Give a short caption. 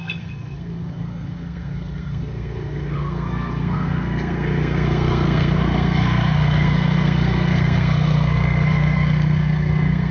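A motor vehicle passing on a nearby road.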